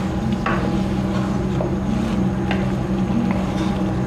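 A wooden spatula stirs mutton pieces frying in a karahi over high heat, with a light sizzle and several sharp knocks of the spatula against the pan. A steady low hum runs underneath.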